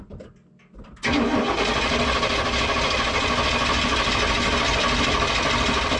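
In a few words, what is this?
air compressor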